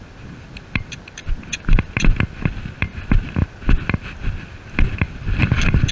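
A horse's hooves striking ground at a quickening pace, with tack and the rider's chest-mounted camera clicking and knocking. The sharp, uneven knocks begin about half a second in and grow louder and busier.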